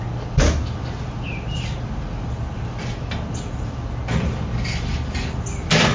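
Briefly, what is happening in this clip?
A Masterbuilt electric smoker's door being opened and shut while a metal muffin pan is loaded onto a rack inside.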